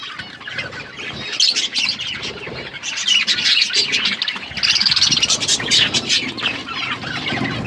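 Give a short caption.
Flock of budgerigars chattering continuously with quick chirps and squawks while feeding, over a scatter of sharp clicks from beaks pecking at soft food in a metal dish.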